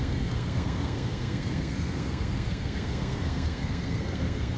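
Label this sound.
freight train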